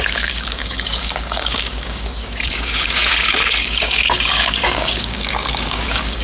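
Water pouring in a stream from a plastic watering can's spout onto soil and petunia plants in a flowerpot, splashing and trickling, heaviest a few seconds in.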